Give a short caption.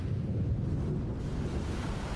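Open-sea ambience of waves and wind.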